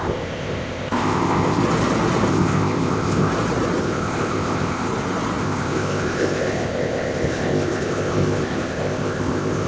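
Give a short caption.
Rice-milling machinery running with a steady, loud mechanical din as paddy is husked into rice.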